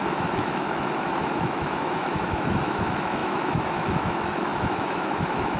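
Steady rushing background noise with irregular low thumps, like moving air buffeting the microphone.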